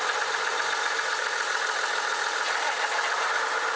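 A vehicle engine idling close by: a loud, steady running noise with a faint even throb underneath.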